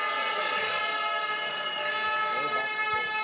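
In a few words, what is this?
fan horn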